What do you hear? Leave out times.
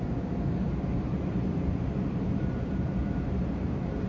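Forced-air furnace running: a steady rush of blower and air with a thin whistle held over it, a whistle that persists with a brand-new air filter fitted.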